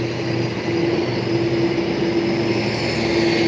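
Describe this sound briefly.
Jet airliner engines running on an airport apron.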